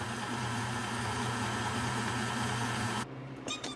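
KitchenAid stand mixer's motor running steadily as the beater turns through flour and egg for pasta dough, switching on suddenly and cutting off about three-quarters of the way through, followed by a few light clinks.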